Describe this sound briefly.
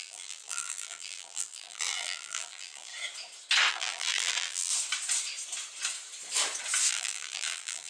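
Scattered sharp metal clicks and clinks as brass parts of a Gustav Becker clock movement and steel forceps are handled during disassembly.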